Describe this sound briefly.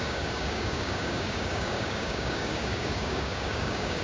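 Steady outdoor rushing noise with a faint high-pitched hum running under it.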